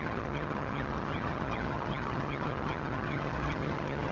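City street noise, a steady hum, with a regular run of short falling chirps, about three a second.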